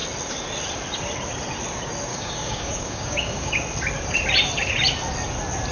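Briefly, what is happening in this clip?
Tropical forest ambience: a steady, high, pulsing insect chorus with bird calls and chirps breaking in now and then in short bunches.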